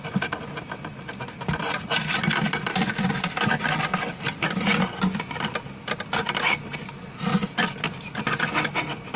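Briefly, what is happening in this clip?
Handling noise from taking the Tiko 3D printer apart: irregular clicks, taps and knocks as the plastic parts and the ring-shaped control board inside its housing are moved by hand.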